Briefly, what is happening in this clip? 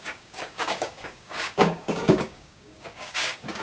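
A low wooden bench being carried in and set down on a cement floor: a string of wooden knocks and scrapes.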